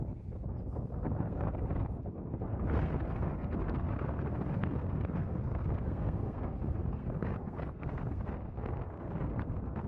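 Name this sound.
wind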